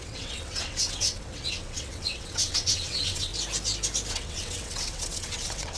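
Small caged birds chirping in quick, irregular high twitters, over a low steady hum.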